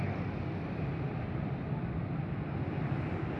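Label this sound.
rail maintenance vehicle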